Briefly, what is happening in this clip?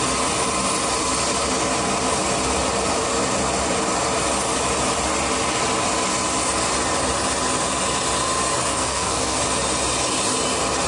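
Ski-equipped LC-130 Hercules running its four Allison T56 turboprop engines at ground power on the skiway.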